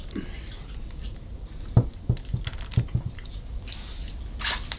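Chewing and wet squishing of roast chicken being eaten, with a run of soft low thumps about halfway through and a brief rustle near the end.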